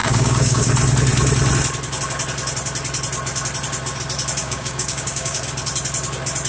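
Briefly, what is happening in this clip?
Small single-cylinder mini bike engine pull-started on its recoil starter: two short bursts.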